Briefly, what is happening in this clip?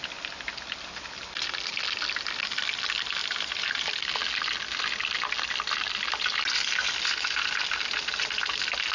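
Hot oil sizzling and crackling in the cups of a clay egg pan over a wood fire. The sizzle is fainter through the first stretch.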